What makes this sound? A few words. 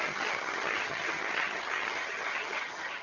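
applause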